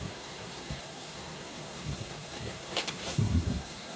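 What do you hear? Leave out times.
Chicken and shredded ginger simmering and sizzling in a pan on an induction cooktop, over the steady hum of the hob's cooling fan. Occasional soft knocks and a few sharp clicks.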